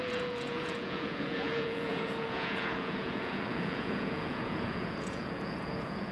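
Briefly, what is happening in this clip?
Boeing 777 freighter on final approach, its GE90 engines running at low approach power.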